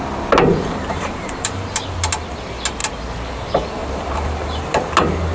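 Irregular metallic clicks and clinks of hand tools against a car's rear brake caliper, with two sharper knocks, one about half a second in and one near the end.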